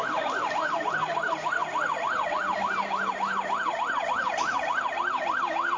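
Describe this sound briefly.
Siren in a fast yelp.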